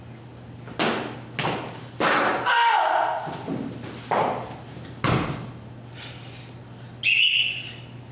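A run of about seven sharp thuds and bangs, each dying away, as two actors drop to the stage floor. A short high tone comes near the end. A steady low hum runs underneath.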